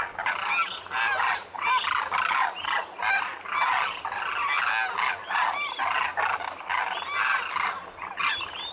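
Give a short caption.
A large flock of demoiselle cranes calling, many overlapping calls running on without a break.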